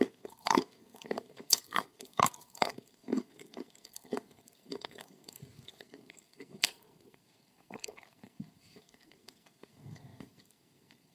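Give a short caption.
Close-miked biting and chewing of hard, dry baked clay.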